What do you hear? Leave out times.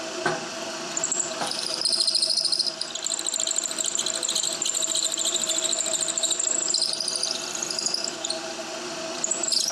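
Clausing drill press running with a steady hum while a 15/64-inch twist bit bores deep into a wooden block.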